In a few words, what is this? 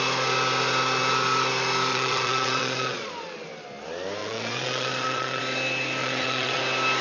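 leaf blower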